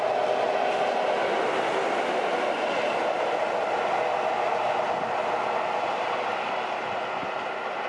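NEWAG 6Dg diesel locomotive running light, its Caterpillar diesel engine droning steadily with some rail clatter as it passes close by. The sound fades gradually in the last few seconds as the locomotive draws away.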